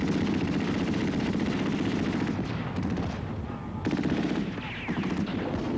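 Sustained automatic gunfire, many rapid shots overlapping, easing briefly about three and a half seconds in and again around five seconds before picking up again.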